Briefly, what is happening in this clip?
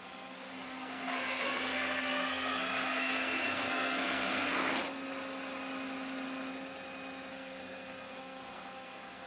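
Rollback tow truck's hydraulics running with a steady hum.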